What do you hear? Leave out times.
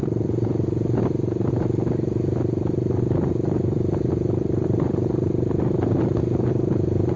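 Small motorcycle engine running steadily as it rides along a road.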